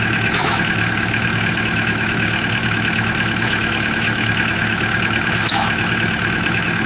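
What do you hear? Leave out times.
Vermeer mini track loader idling steadily with a high, even whine over the engine drone.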